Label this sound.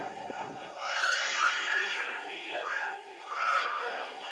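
baby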